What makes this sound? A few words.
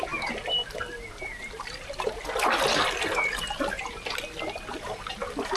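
waves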